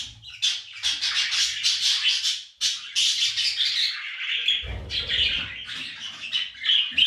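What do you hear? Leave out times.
Budgerigar chatter.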